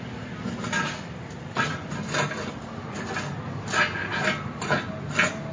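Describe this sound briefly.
Light metal-on-metal clinks and knocks, about twenty irregular strikes with a short ring, over a steady low hum.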